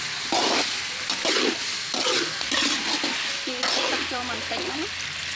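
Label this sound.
stir-fry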